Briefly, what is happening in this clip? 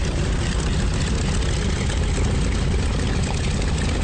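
Piston-engined propeller warbird's engine running steadily, a loud, even drone with no rise or fall in pitch.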